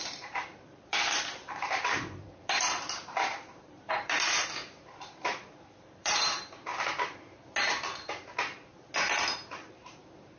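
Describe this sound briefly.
Small counters dropped one at a time into empty hexagonal glass jars.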